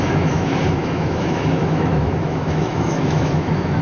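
Steady running rumble of an Incheon Line 2 driverless metro train in motion between stations, heard from inside the front car.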